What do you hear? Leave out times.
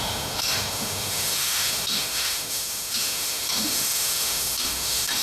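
Metal spatula scraping and knocking against a stainless steel wok in irregular sharp strikes, over a steady sizzle of bamboo shoots and minced pork stir-frying.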